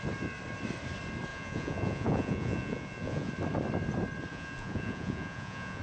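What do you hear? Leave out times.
Freight train of autorack cars rolling past.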